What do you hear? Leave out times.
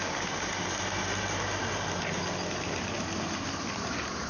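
G-scale garden model trains running on their outdoor track: a steady rolling sound from wheels on rails, with a hiss.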